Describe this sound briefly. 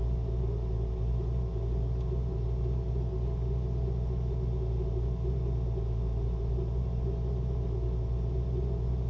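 Car engine with a rear-mounted turbo idling steadily while the car stands still.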